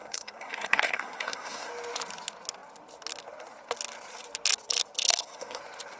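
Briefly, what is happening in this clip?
Soft dabbing and scraping of a paintbrush spreading glue over newspaper strips on a papier-mâché form, with paper crinkling and scattered small clicks.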